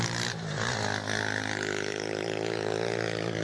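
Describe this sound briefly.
Off-road race motorcycles revving and passing one after another, their engine pitch rising and falling as each goes by.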